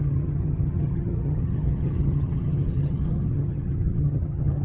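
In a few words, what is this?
traffic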